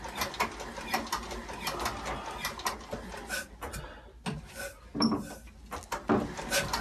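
Old Volvo Penta marine engine being turned over by hand crank without firing: a steady mechanical clicking about three times a second. It pauses about four seconds in, then comes back as heavier knocks.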